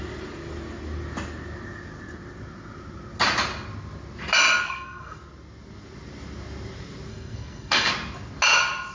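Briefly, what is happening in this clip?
Metal gym weights clanking: two pairs of sharp, ringing metal clanks.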